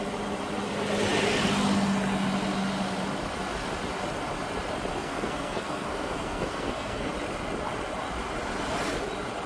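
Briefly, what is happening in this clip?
Motorcycle running along a road with steady wind and road noise.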